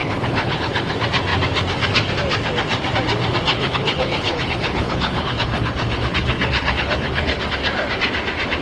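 A Bulleid Battle of Britain class steam train pulling away, its coaches' wheels clicking rhythmically over rail joints and points above a steady low rumble.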